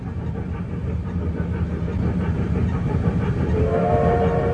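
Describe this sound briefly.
Wattman electric mall train running with a low rumble that grows steadily louder.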